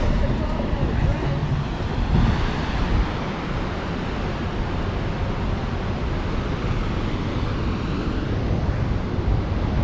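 Steady rushing roar of the Great Falls of the Passaic River, with wind buffeting the microphone.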